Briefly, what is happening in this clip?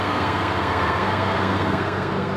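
Detroit Diesel 6V71, a two-stroke V6 marine diesel, running.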